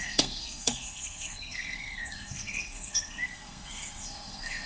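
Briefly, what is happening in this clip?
Birds chirping and singing continually in the background.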